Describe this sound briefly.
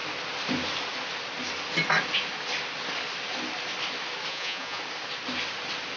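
Steel spoon stirring milk in a stainless-steel pot, with a few light clinks of the spoon against the pot.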